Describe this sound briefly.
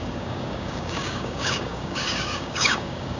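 Birds calling.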